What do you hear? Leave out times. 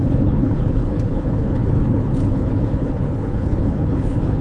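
Steady engine and road noise from inside a moving car cruising along a country road.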